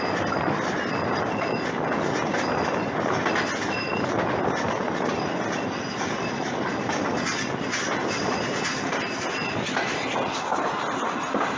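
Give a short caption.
Passenger train coaches running along the track, heard from an open window of the moving train: a steady rumble and clatter of wheels over the rails, with short high-pitched wheel squeals coming and going.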